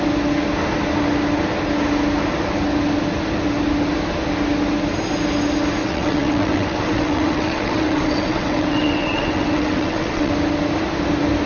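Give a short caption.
Hydraulic pump unit running steadily, a strong low hum that wavers evenly, pressurising a hydraulic cylinder through its hose.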